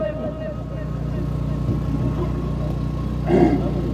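Steady low hum of an engine running at idle, with a faint steady tone over it; a short burst of a voice comes in near the end.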